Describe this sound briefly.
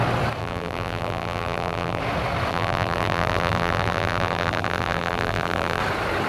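Scania R-series truck tractor driving slowly past at close range, its diesel engine running steadily.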